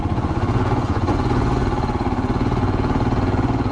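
Royal Enfield Himalayan's 411 cc single-cylinder engine running steadily under way on a trail, with a even, unchanging beat.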